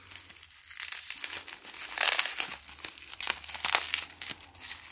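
Plastic bubble wrap and kraft-paper packing crinkling and rustling in irregular bursts as hands lift a small bubble-wrapped plant pot out of a parcel, loudest a little after two seconds and again around four seconds in.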